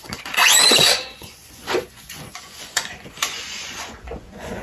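An old steel guitar string being pulled out through a Strat-style guitar's bridge, a scraping zip of about half a second roughly half a second in, followed by a few faint knocks from handling the guitar.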